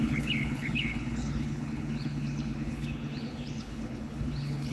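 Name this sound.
mockingbird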